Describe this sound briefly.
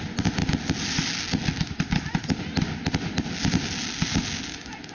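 Consumer aerial fireworks cake firing a rapid, loud barrage of launches and bursts.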